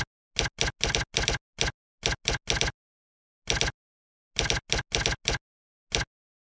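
Typing on a computer keyboard: quick, irregular runs of sharp keystrokes with short pauses between them, and silence in the gaps.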